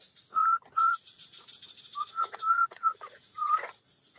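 A run of short, clear whistled notes, all at about the same pitch, some bending slightly upward, repeating at uneven intervals. A steady high insect buzz runs underneath.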